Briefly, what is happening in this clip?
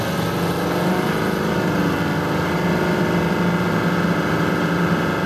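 Mitsubishi 4M41 3.2-litre common-rail four-cylinder turbodiesel idling.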